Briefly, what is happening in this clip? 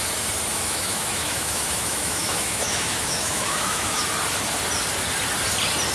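Large sawmill band saw running steadily as its blade cuts lengthwise through a big log.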